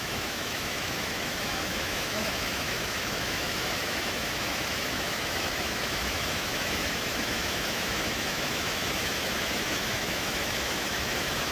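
Waterfall cascading down a rock face: a steady, even rush of falling water.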